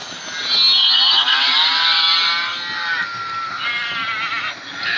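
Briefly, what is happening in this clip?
Recorded sheep and goat bleats from the sound units fitted in model railway wagons: about four wavering calls one after another with short gaps between them.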